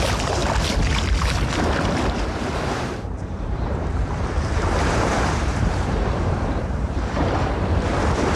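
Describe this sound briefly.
Small waves washing up on a sandy shore.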